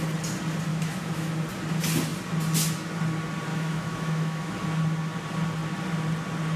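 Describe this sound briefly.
Low steady machine hum from the claw machine, swelling and fading slightly.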